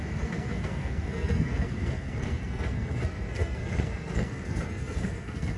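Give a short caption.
Passenger train running past: a steady rumble.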